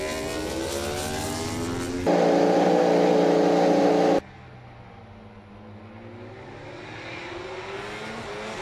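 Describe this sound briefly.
MotoGP prototype race motorcycles running on track: high-revving engines accelerating and changing gear as bikes pass, the pitch sliding up and down, in several cut-together clips.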